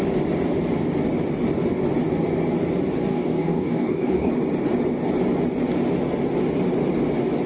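Steady drone of a turboprop airliner's engines and airframe heard inside the cabin as the plane rolls on the ground after landing, low and even with a few steady tones running through it.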